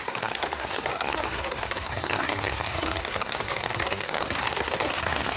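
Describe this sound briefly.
Heavy rain falling steadily on a tarp and the ground.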